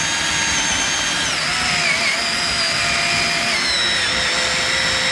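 Power drill running with a reverse (left-hand) drill bit pressed into a seized screw on a Nissan VG30DE oil pump's back plate, drilling it loose. The motor whine rises just after the start, then drops in two steps, about one and three seconds in, as the bit loads up.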